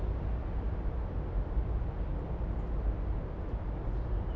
Rue Marie Curie, Esch-sur-Alzette, Luxemburg - river Alzette tube drone
River Alzette flows in a tube under most parts ot town, since the 1910s. At this point it comes to view, in a concrete canal. Water flow is mostly inaudible, but an immense drone streams out of that canal, maybe traffic and industrial noise from the other side of the city.
(Sony PCM D50, Primo EM272)